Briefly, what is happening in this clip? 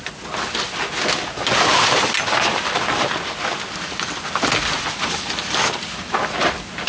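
Folding camp chair being pulled out of its nylon carry bag and opened out: irregular fabric rustling and swishing.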